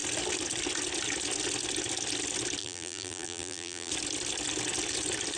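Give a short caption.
Steady splashing and gushing as a stream of water from an aquarium pump's tube pours onto a spinning paddle wheel and into a tub of water.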